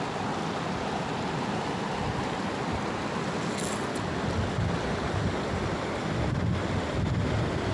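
Steady hiss of flowing river water, with a brief high hiss about four seconds in and low wind rumbles on the microphone near the end.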